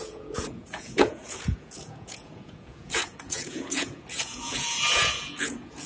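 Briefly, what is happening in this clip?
Plastic front bumper and trim of a Hyundai Solaris being handled and probed with a hand tool: irregular clicks and taps.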